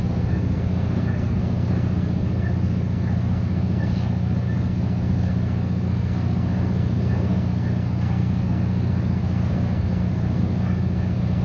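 Inside a moving Adelaide Metro 3000 class diesel-electric railcar: the steady, low drone of the railcar running at speed, unchanging throughout.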